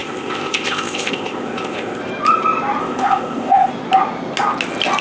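Lime juice dripping from a hand-held plastic citrus squeezer into a pitcher of water: short plinking drops, most of them in the second half, with sharp clicks as the squeezer is pressed and handled.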